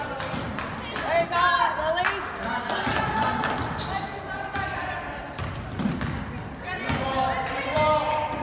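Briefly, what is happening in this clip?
A basketball being dribbled on a hardwood gym floor amid steady talk from spectators and players.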